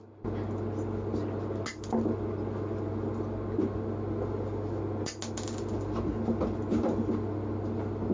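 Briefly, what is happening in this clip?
Small, sharp metallic clicks and taps as a thin steel wire is worked into the joint of a pair of nickel-plated pliers, the wire tapping and scraping against the jaws.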